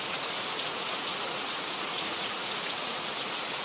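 Steady rain falling, an even hiss at a constant level.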